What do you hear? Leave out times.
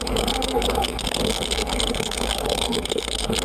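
Mountain bike riding over a dirt and gravel track, with steady wind rushing over the microphone and tyres crunching on loose stones.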